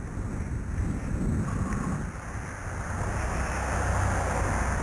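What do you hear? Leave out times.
Wind buffeting the built-in microphone of iVUE Crossfire video glasses worn while cycling: a loud, steady, rumbling rush that swells and eases as the rider moves.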